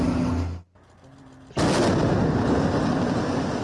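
A military vehicle engine runs steadily until it is cut off abruptly. About two seconds in, a single loud explosion goes off as a house is blown up with demolition charges, followed by a long fading rumble.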